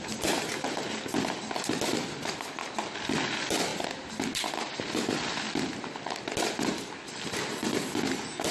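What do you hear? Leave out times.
Fireworks going off.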